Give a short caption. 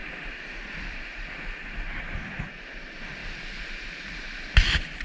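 Mountain creek running fast over a shallow riffle: a steady rushing hiss of water, with low wind rumble on the microphone.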